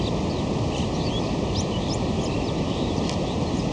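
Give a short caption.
A flock of birds chirping, with many short, high calls scattered throughout over a steady hiss.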